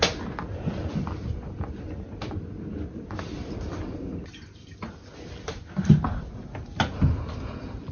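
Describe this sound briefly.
Glass jars of milk being handled at a stainless-steel kitchen sink: several sharp knocks and clinks of glass set down and moved on the counter.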